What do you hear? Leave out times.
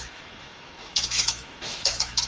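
Typing on a computer keyboard.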